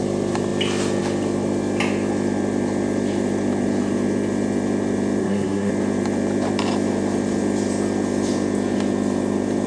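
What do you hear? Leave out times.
Aquarium pump running with a steady electrical hum, a few faint clicks scattered through it.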